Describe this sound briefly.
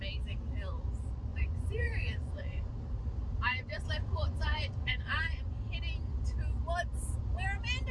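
Steady engine and road rumble inside the cab of a 1999 Utilimaster Ford E-350 step van cruising on a highway, with a woman's voice over it.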